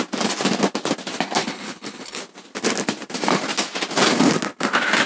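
Whiteboard eraser wiping marker writing off a whiteboard: faint, irregular rubbing and scraping strokes.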